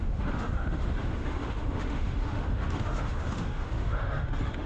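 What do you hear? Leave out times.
Downhill mountain bike riding a dry dirt course: wind buffets the rider-mounted microphone over the tyres on loose dirt, with frequent knocks and rattles from the bike over bumps.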